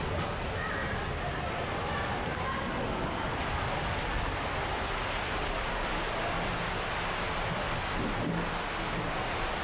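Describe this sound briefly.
Water rushing along a tube water slide under an inflatable family raft, a steady loud rushing noise.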